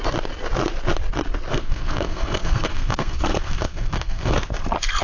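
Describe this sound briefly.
Thin clear ice shell being bitten and chewed close to a clip-on microphone: a dense, continuous run of sharp cracks and crunches as the ice snaps and is ground between the teeth.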